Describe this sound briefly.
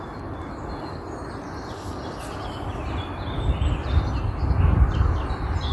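Small songbirds chirping and trilling in short phrases throughout.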